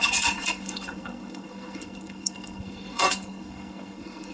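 Spatula scraping and knocking in a skillet of thick curry sauce: a short run of scrapes at the start and one sharp knock about three seconds in. A faint steady hum runs underneath.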